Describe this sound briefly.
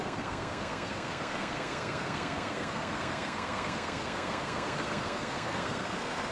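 Swollen stream rushing steadily, its fast floodwater current giving an even, unbroken roar of water.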